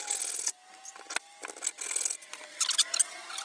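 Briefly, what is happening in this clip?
Irregular scraping and rubbing strokes with squeaky gliding tones, as the steel case and end cap of an 18650 lithium-ion cell are worked open against a wooden bench.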